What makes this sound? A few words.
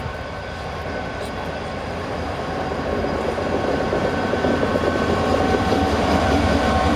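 freight train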